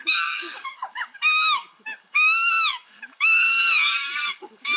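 Monkey calling: a series of about five high-pitched calls, each arching up and then down in pitch, the longest and loudest lasting about a second a little past the middle.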